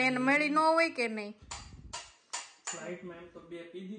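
A drawn-out vocal sound, like a laugh or exclamation, for about the first second. Then a steel spoon clinks and scrapes against small steel bowls and pots in a run of sharp, separate clinks.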